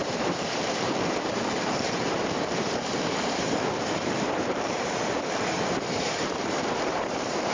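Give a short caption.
Steady rushing of wind and road noise from a vehicle driving along a paved road, picked up by a camera mounted on its bonnet with wind on the microphone.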